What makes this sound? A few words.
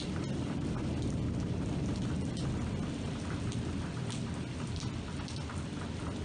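rain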